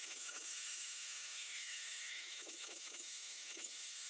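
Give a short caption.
Steady hiss of compressed air blowing through a Stuart Models Twin Launch twin-cylinder model steam engine run on air. The engine is stiff after its rebuild and only just turning over.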